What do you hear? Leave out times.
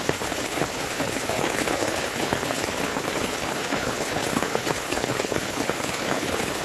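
Steady heavy rain falling on a concrete lane and dense foliage: an even hiss, dotted with many sharp hits of single drops.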